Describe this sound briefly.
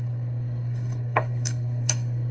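Buckwheat noodles boiling in a pot on an induction cooktop.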